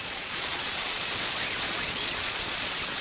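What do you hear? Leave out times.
Corded electric drill running with a wire brush scrubbing the charred surface of carved wood, a steady high-pitched whir and scratch.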